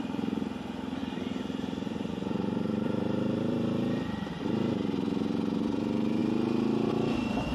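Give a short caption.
Honda CB500X's parallel-twin engine pulling away and accelerating up through the gears, its pitch rising and dropping back at each shift.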